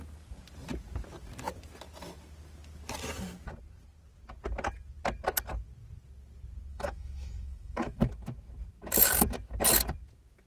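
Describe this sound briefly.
Scattered clicks, taps and rattles of hand tools and small wiring parts being handled.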